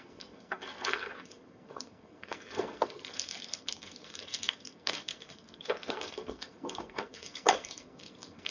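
Toy packaging being handled and pulled at: irregular crinkling, rustling and clicks, with one sharper knock about seven seconds in.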